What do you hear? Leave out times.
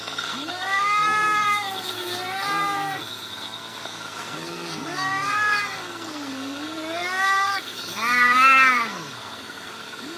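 Two cats, an orange and a grey tabby, in a standoff yowling at each other: a string of long, wavering yowls that rise and fall in pitch, with short pauses between them. This is the threat yowling that comes before a cat fight.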